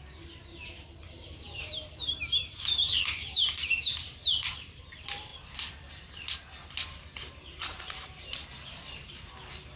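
A bird chirping in a quick series of short falling notes for a few seconds, with scattered light clicks and taps from a fishing rod being handled.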